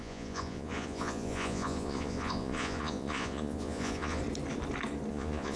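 Close-miked chewing of a mouthful of sushi roll: a steady run of small, quick mouth clicks as the rice and filling are chewed.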